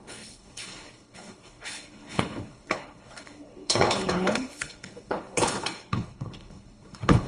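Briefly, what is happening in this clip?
Knocks and clicks as a Moulinex mini chopper's motor head is fitted onto its plastic bowl.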